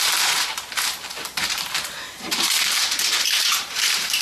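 Holographic foil gift-wrap paper crinkling as it is handled and held against a wall, in irregular rustles, loudest about three seconds in.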